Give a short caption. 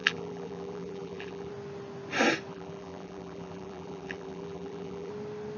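A steady low electrical hum that drifts slightly in pitch.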